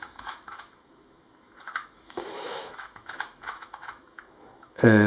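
Irregular plastic clicks of a magnetic Kilominx, a small twelve-sided twisty puzzle, as its faces are turned by hand one after another. Near the end a man's voice is briefly heard, louder than the clicks.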